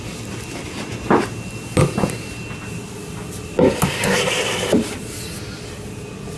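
Hollow plastic knocks as a clear plastic jug is handled and set down on a kitchen benchtop: a few light knocks, the loudest just before three and a half seconds in, followed by about a second of plastic rubbing and scraping, and one more knock soon after.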